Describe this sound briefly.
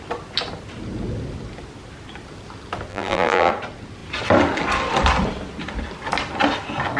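Sounds of a meal being eaten: scattered clicks and knocks of cutlery and dishes.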